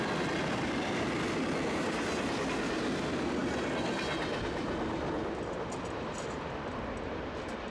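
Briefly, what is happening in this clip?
Freight train cars rolling past at close range: a steady rumble and clatter of steel wheels on the rails, with faint high wheel squeal drifting in pitch.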